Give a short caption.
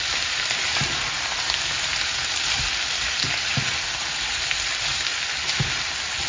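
Chopped vegetables and meat sizzling in oil in a frying pan as they are stir-fried, the sizzle slowly growing quieter. A spatula knocks and scrapes against the pan now and then.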